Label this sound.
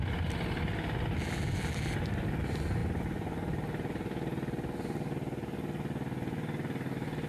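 vehicle engine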